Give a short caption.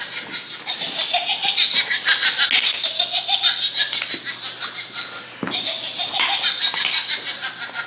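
Vizsla making its breathy, laugh-like huffing and panting, with a few short low whine-like sounds. Three sharp thumps break in.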